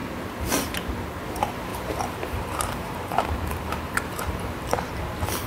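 A person chewing a mouthful of food, faint, with scattered soft mouth clicks and small crunches at an irregular pace.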